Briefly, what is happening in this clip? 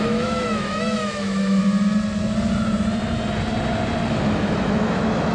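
Brushless motors and propellers of a 5-inch FPV quadcopter (iFlight Nazgul Evoque), heard from the drone itself.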